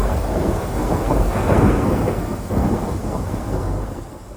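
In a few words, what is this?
rumble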